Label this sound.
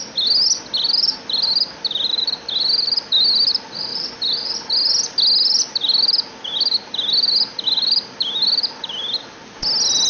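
swift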